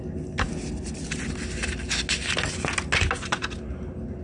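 Paper rustling and crackling as a printed quick start guide booklet is handled, a run of sharp crinkles that is loudest about two to three and a half seconds in.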